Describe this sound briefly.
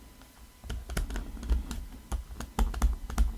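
Stylus tapping and clicking on a tablet screen during handwriting: an irregular patter of light taps.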